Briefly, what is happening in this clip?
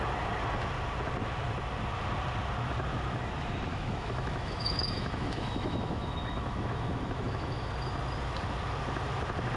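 Motorcycle engine running steadily through city traffic, with road noise.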